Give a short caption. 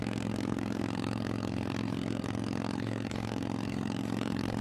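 Harley-Davidson Forty-Eight's V-twin through a Vance & Hines exhaust, ridden on the road.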